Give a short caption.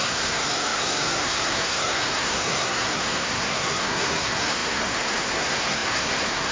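Model turbine engine of an RC jet in flight, heard from a camera on its fuselage: a high whine over a loud rush of air noise.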